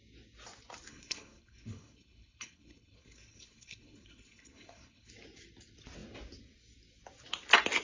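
Soft handling noises of fingers scooping solid coconut oil out of a plastic tub and rubbing it into a dog's coat, with scattered small clicks and a sharper clatter about seven and a half seconds in.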